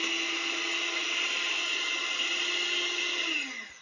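Handheld electric mixer running steadily with a high motor whine, its beaters working the wet ingredients for a butter cake in a stainless steel bowl. Near the end the motor is switched off and winds down in pitch, followed by one sharp knock.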